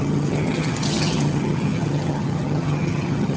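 A person chewing a bite of a tortilla wrap, soft and faint, over a low steady room hum.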